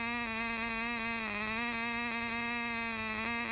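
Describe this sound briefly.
Cox .049 glow engine of a Cox Fokker D-VII model plane running at full speed on a test run, a steady high-pitched buzz.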